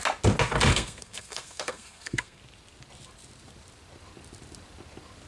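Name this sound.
tape gun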